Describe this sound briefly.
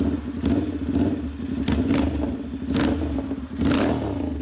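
Royal Enfield Continental GT 650's parallel-twin engine running.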